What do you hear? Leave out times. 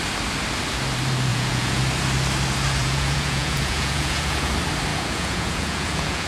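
Steady rain falling, a continuous even hiss.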